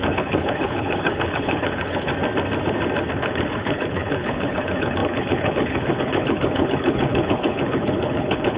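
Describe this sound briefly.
Chain-towing tug hauling itself along the chain laid on the canal bed: a steady, rapid mechanical clatter from the chain running over its winch drums and the drive machinery.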